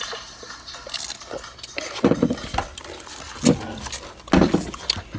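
Handling noise from a plastic cup of drink being drunk from and moved close to the microphone, with soft sounds at first and then three loud knocks about two and a half, four and nearly four and a half seconds in.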